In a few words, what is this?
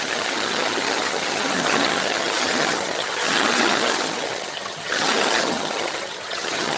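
waves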